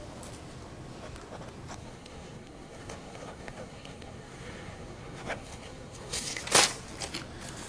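Soft handling sounds of a small flip notepad and a pen writing in it, faint scratches and rustles of paper, with one brief, louder rasp of paper about six and a half seconds in.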